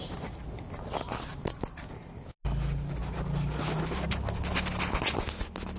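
Puppies scuffling on a tile floor: scattered sharp clicks and scrapes of paws and claws. After a brief dropout partway through, a steady low hum runs underneath.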